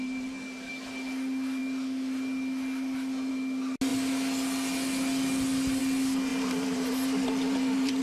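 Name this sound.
vacuum cleaner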